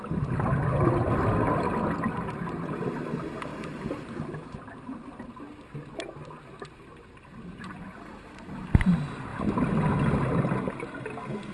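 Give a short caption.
A scuba diver's exhaled bubbles rushing out of the regulator, heard underwater.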